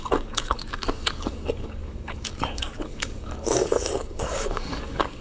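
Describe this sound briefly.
Close-miked biting and chewing of sour-spicy chicken feet, full of small wet clicks and crunches.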